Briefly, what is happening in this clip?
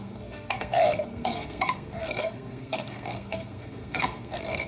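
Metal spoon scraping and clinking against the inside of a tin can, scooping out thick condensed cream of mushroom soup, with irregular sharp clicks throughout.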